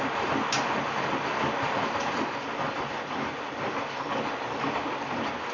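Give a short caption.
Miele W 720 front-loading washing machine tumbling its drum in a wash: water and suds sloshing and splashing inside the turning drum, steady throughout.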